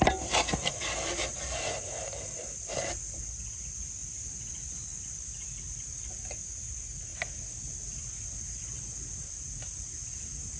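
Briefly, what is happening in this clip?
Steady high chirring of insects.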